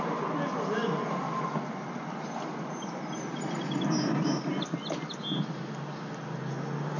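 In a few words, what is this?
ambience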